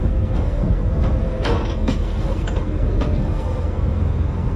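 An engine on board a small fishing boat running steadily with a low rumble and a constant hum, with a few light knocks and clicks on deck.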